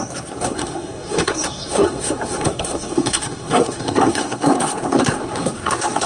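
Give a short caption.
Irregular clicks, taps and light rattles of a hand tool and plastic parts being handled in a car's engine bay as the air-intake box's screws are undone.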